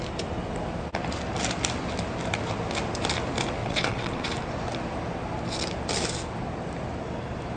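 Scattered light clicks and taps of chopsticks against plastic food trays as wet cat food is dished out, several a second at first, with a louder cluster near the end, over a steady low background hum.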